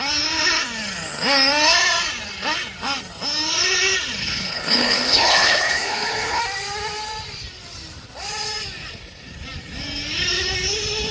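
Nitro RC cars' small glow engines revving, pitch rising and falling repeatedly as they accelerate and back off, with two engines sometimes heard at once.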